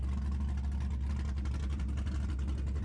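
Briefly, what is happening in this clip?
A car engine idling close by: a loud, steady low rumble that never changes pitch or level, with no revving.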